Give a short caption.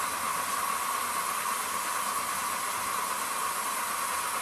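7¼-inch gauge live steam New York Central Dreyfuss Hudson locomotive running on a test bench with its wheels spinning free, giving a loud, steady hiss of steam.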